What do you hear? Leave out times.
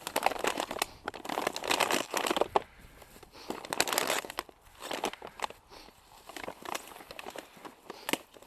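Plastic rubbish bag crinkling and rustling in irregular bursts as gloved hands gather and twist its neck closed.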